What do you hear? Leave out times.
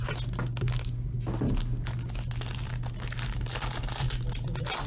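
Gold foil wrapper of a trading-card pack being torn open and crinkled by hand.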